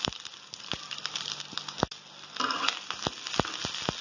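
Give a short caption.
Sliced onions sizzling in a little hot oil on a tawa, stirred with a metal spoon that clicks and scrapes against the pan.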